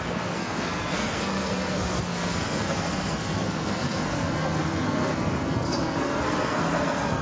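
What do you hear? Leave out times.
Steady road traffic with fire trucks and cars driving past. Their engines make a low drone over the tyre noise.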